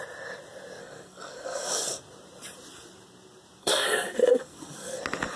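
Breathy huffs and rustling close to a phone microphone as it is handled. A louder rustle comes about three and a half seconds in, and a few sharp knocks follow near the end.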